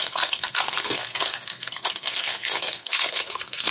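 Clear cellophane packaging crinkling and rustling as a stack of chipboard frames and their card backing are slid back into the plastic sleeve, with irregular crackles throughout.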